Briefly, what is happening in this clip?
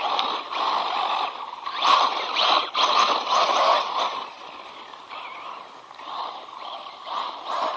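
ZD Racing Pirates 2 MT8 RC monster truck's brushless electric motor and drivetrain whining as it drives, swelling and fading repeatedly as the throttle comes on and off.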